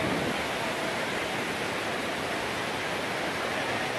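The Parvati, a fast mountain river, rushing with a loud, steady roar.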